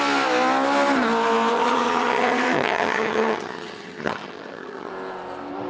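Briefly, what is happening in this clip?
Talbot Avenger rally car engine at full throttle: the revs climb and drop again and again through the gear changes as the car passes close by, in several separate runs.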